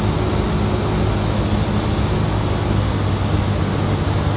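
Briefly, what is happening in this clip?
Single-engine light aircraft's piston engine and propeller droning steadily, heard inside the cabin on approach for a short-field landing.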